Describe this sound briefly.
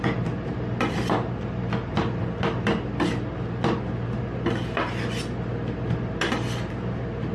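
Two metal spatulas chopping and scraping chocolate into ice cream base on a chilled steel plate.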